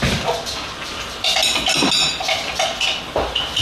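Kitchenware clinking and clattering in a short cluster a little after the start, with a light ring after the strikes, as more water is readied for a flour-and-water thickener.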